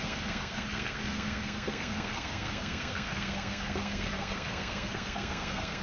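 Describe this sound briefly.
Steady rush of flowing water in a Japanese garden, an even unbroken wash of sound.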